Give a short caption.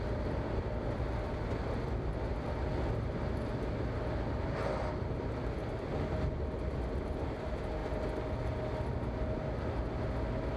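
Engine drone and road noise inside a heavy vehicle's cab while driving at a steady speed, with a faint steady whine over the rumble.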